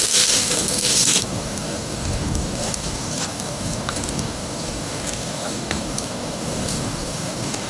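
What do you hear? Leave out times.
Freshly lit bonfire of stacked dry wooden poles catching and burning, with dense, rapid crackling and popping.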